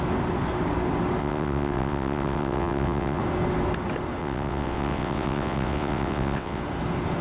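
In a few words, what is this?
engine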